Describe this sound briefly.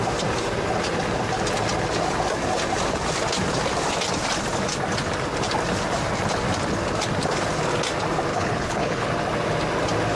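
Land Rover Defender 90's 300Tdi diesel engine heard from inside the cab while driving on a rough dirt track, with frequent knocks and clatters from the bodywork over the bumps.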